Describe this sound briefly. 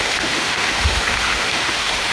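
Running water, trickling steadily with a fine patter of small splashes.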